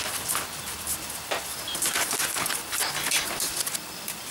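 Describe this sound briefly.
Light clicks and rustles of wires and a plastic wiring harness being handled.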